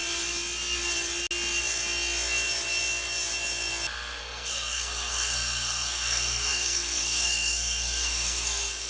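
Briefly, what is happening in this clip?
Radial arm saw ripping a sheet of plywood: the motor's steady whine with the blade's cutting noise.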